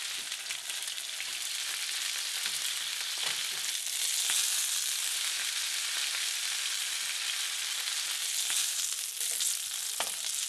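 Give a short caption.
Pieces of fluke (flatfish) sizzling in hot oil in a frying pan over medium-high heat, being crisped. A steady hiss runs throughout, with a few sharper pops and clicks.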